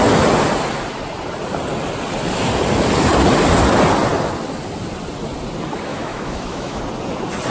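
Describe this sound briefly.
Small waves breaking and washing up a sandy beach.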